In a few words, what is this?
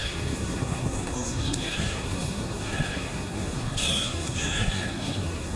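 bird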